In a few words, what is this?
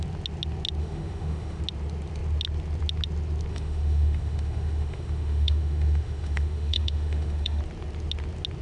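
Geiger counter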